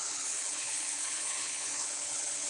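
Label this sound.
water pump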